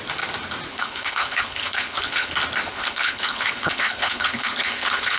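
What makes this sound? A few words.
LEGO bricks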